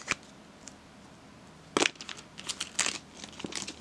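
Clear plastic card sleeve crinkling as a trading card is slid into it and pressed flat by hand. There is one soft tap near the start, then a run of sharp crackles from about halfway through.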